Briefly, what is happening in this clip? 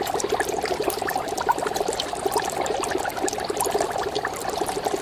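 Aquarium water bubbling steadily, streams of air bubbles rising with many small pops and a running trickle.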